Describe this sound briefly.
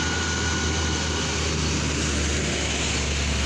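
Diesel trucks and traffic passing on an uphill road, with steady engine and tyre noise.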